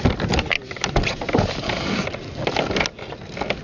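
Small waves slapping and knocking against a plastic sit-on-top kayak hull at sea: a wash of water with many irregular sharp knocks.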